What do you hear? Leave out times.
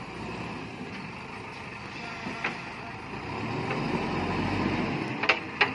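JCB 3DX backhoe loader's diesel engine running under load as it works earth with its front bucket.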